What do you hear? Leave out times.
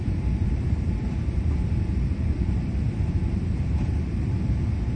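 Steady low rumble of cabin noise inside a Boeing 787-8 Dreamliner airliner on final approach to landing.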